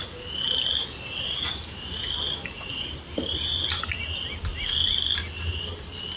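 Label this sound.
animal chirps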